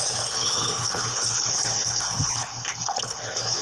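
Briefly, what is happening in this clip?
ASMR eating sounds.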